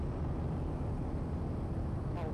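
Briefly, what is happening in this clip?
Motorbike riding through dense traffic: a steady low rumble of wind on the microphone over the engine and surrounding road traffic. A few short stretches of muffled voice-like sound cut in along the way.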